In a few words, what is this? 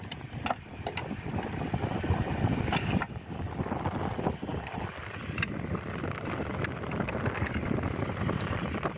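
wind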